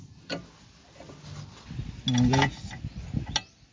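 Sharp metal clicks and clanks of hand tools and a car jack on the front suspension, with a quick run of clicks near the end. A brief loud voice sound comes about two seconds in.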